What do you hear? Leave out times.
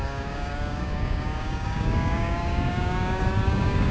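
Kawasaki Ninja 150 R's two-stroke single-cylinder engine under hard acceleration on a top-speed run.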